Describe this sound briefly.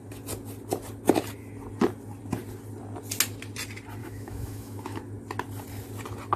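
Cardboard box being handled and opened: scattered taps, clicks and scraping rustles of cardboard.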